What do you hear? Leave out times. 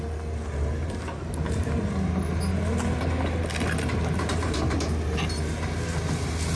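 Tracked hydraulic excavator's diesel engine running steadily under load while its bucket pushes into and tears out bushes, with scattered sharp cracks and snaps of branches breaking.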